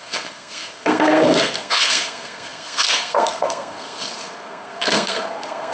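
Pressure-treated lumber boards knocking against each other and the concrete floor as they are set in place by hand: a handful of separate wooden clunks, the loudest about a second in.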